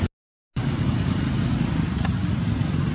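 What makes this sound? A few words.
background noise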